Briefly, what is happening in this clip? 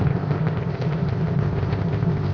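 Loud, steady low rumble of wind and road vibration on a camera mounted on a moving Xiaomi M365 Pro electric scooter.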